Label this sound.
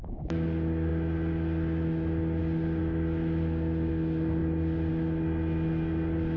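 boat engine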